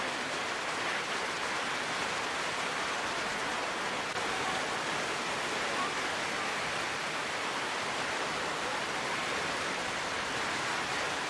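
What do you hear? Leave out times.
Rain falling steadily: an even, unbroken hiss with no single drops or thunder standing out.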